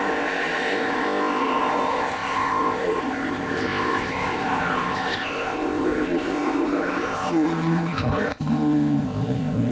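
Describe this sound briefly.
A Nissan 350Z's V6 engine held at high revs during a burnout, tyres spinning against the pavement.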